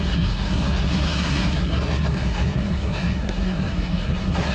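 A 1964 Rambler wagon heard from inside its cabin while driving: a steady low engine drone with a haze of road noise.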